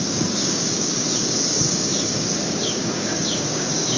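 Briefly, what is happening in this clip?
Insects droning steadily in a high-pitched band.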